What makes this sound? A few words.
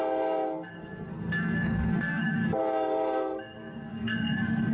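train horn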